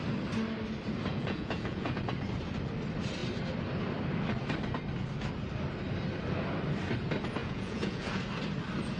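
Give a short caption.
Freight train cars rolling past with a steady rumble, their wheels clicking over rail joints.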